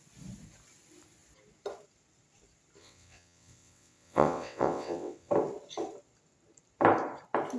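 A metal spoon knocking and scraping against a ceramic plate while stirring a thick sauce, in a series of about six short, sharp strokes in the second half, after a single light knock about one and a half seconds in.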